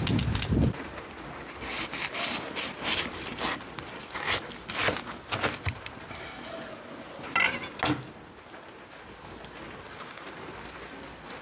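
Knife sawing back and forth through a sesame-seed burger bun and its fillings on a wooden cutting board: a run of uneven rasping strokes. Then two sharp knocks about half a second apart, the loudest sounds.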